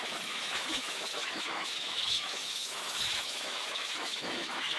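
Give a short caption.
Heated Gravitis car-drying blower blowing a steady hiss of air through its hose nozzle, drying water off a freshly rinsed engine bay.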